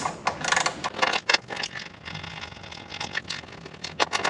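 Hand tools working the bolts at the bottom of a motorcycle's gas tank: irregular light metal clicks and scrapes, with a quick run of clicks near the end.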